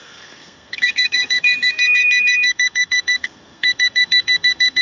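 Metal-detecting pinpointer probe beeping in fast, high-pitched pulses, about eight a second, that run together into a continuous tone for a second or so, stop briefly, then pulse quickly again: the probe is picking up a buried metal target in the hole.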